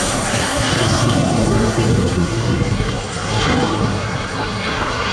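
Turbine of a Skymaster F-100 radio-controlled model jet (JB-130 engine) whining as the jet climbs away after a low pass. A rushing noise and a thin high whine fade steadily.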